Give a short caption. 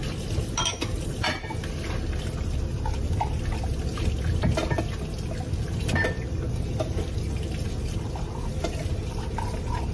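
Kitchen tap running steadily into a sink while dishes and metal pots are washed by hand.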